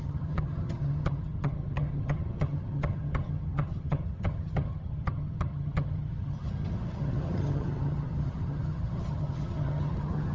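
Cleaver chopping crispy roast pork on a chopping board: quick sharp chops about three a second, stopping about two-thirds of the way through. Steady street traffic noise runs underneath.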